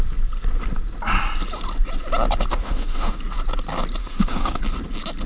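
Paddle strokes on a stand-up paddleboard: the blade splashing in and out of the sea and water slapping against the board, with irregular knocks. A steady low rumble of wind on the microphone runs underneath.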